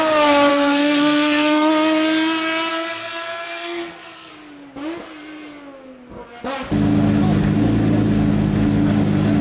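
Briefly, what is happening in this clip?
A racing sports prototype's engine at high revs passes with its pitch falling and fades away.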